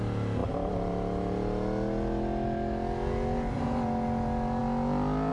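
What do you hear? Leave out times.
2022 Yamaha R1's crossplane inline-four through a raw SC-Project exhaust, heard from the rider's seat under way.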